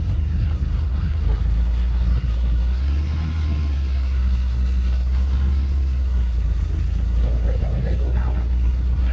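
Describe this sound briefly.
Steady low rumble of a vehicle ride, heard from inside the cab of a park shuttle on a dirt track.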